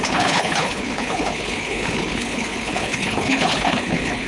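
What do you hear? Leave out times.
Caterpillar backhoe loader's diesel engine running steadily under hydraulic load while the backhoe bucket digs into soil and roots, with frequent clattering and knocks throughout.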